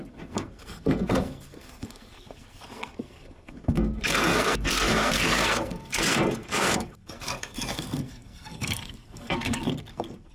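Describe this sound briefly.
Cordless DeWalt driver running in short spells to back out fasteners.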